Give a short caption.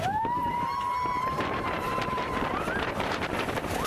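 Roller coaster rider screaming: one long held scream that glides up, holds steady.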